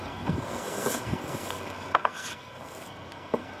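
Hands handling a hard plastic cooler as it is tipped onto its side: faint rubbing and shuffling with a few light clicks, against a low outdoor background hiss.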